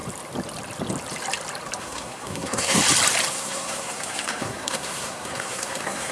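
Water running and splashing: a steady wash with scattered small clicks, and a louder rush of water about three seconds in.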